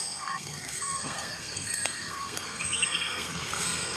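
Birds and insects calling, with a high chirp repeating over and over, and a few faint sharp crackles from a fire of burning dry leaves.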